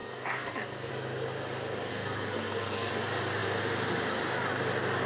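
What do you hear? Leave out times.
Small engine of a ride-on lawn tractor running steadily, growing louder as the tractor drives up close.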